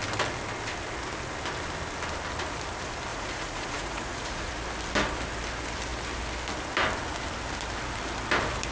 Mesaanitie, Oulu, Finland - Summer rain
Calm summer rain recorded from my open window. Cars driving by. Zoom H5, default X/Y module